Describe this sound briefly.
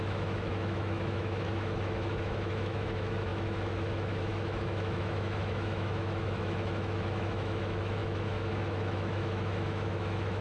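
Massey Ferguson 31 combine harvester running steadily while harvesting oats: its engine and threshing machinery make a constant low hum with steady higher tones over dense mechanical noise.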